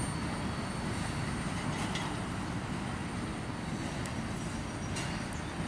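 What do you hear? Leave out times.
Freight train of tank cars and boxcars rolling away down the track: a steady low rumble of wheels on rail that slowly fades, with a couple of faint clicks.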